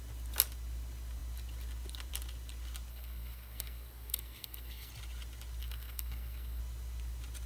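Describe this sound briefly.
Light, scattered clicks and taps on a hard tabletop as a kitten paws at a plastic fidget spinner, over a steady low hum.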